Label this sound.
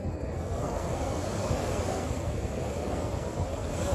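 rushing noise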